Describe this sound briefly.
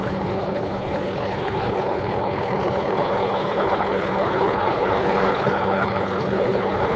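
Hughes 500E (MD 369E) helicopter in a low hover, its Allison 250 turboshaft engine and rotors running steadily, with slight swells in loudness.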